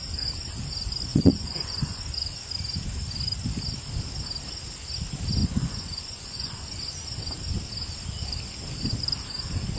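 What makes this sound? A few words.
crickets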